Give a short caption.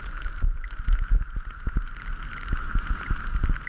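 Wind rushing over the microphone of a skier's mounted camera during a fast descent, with heavy low buffeting and a steady whistling tone.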